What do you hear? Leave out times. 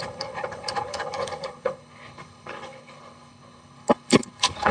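Screwdriver tip working a metal retaining clip onto the copper water connection of a tankless water heater's mixing valve.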